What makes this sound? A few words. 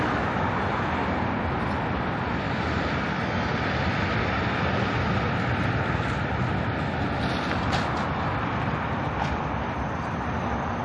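traffic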